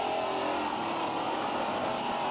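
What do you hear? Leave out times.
Several demo race trucks and cars running hard around a speedway oval, their engines revving with pitches gliding up and down as they come through the turns.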